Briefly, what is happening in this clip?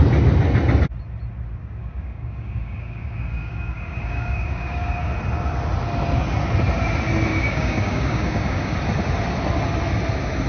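A freight train hauled by a Lokomotion EU43 electric locomotive passes close by.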